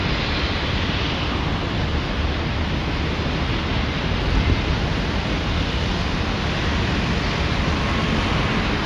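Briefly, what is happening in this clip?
Steady wind rushing over the microphone.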